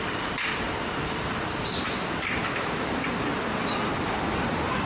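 A few sharp clicks and knocks, the loudest about half a second in and another about two and a half seconds in, over steady outdoor background noise with a few faint high chirps.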